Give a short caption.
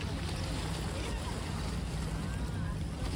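Small seawater waves washing and lapping against rocky shore, with wind on the microphone and a steady low hum underneath.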